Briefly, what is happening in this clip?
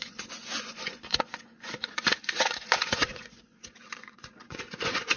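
A Matchbox toy car's cardboard-and-plastic blister pack being handled and pried open: irregular crinkling, tearing and clicking in short noisy bursts.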